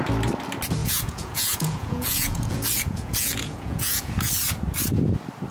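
Aerosol spray can of antifouling paint spraying in a series of short hisses, roughly two a second, as the paint is dusted onto a boat's drive leg.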